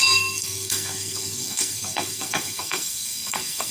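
A metal spoon clinks once against crockery with a short ring about a quarter second in, then gives scattered light taps and scrapes as it spreads beaten egg over a slice of bread on a plate.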